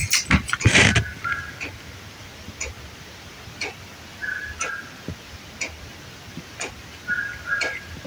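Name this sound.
clock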